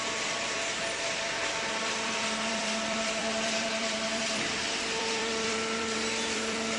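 Large hydraulic cardboard baler running: a steady mechanical hum with a constant noisy hiss, its low hum swelling about one and a half seconds in and easing just before the end.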